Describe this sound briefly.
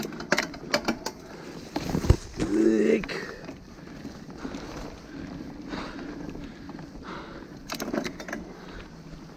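Mountain-bike ride noise on a dirt road: wind buffeting the action-camera microphone over the rumble and steady hum of knobby tyres rolling on hard-packed ground.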